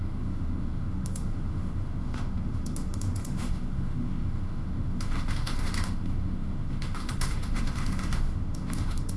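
Typing on a computer keyboard in irregular bursts of quick clicks, over a low steady room hum.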